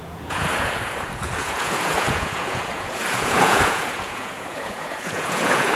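Sea waves washing in, a rushing noise that starts about half a second in and swells and falls back in slow surges every couple of seconds.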